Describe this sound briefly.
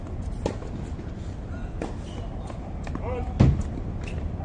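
Tennis ball struck by rackets during points on an outdoor hard court.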